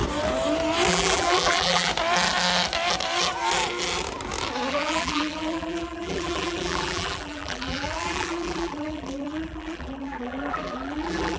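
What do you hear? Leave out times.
Drift car sliding and spinning donuts, its engine revving up and down and its tyres squealing.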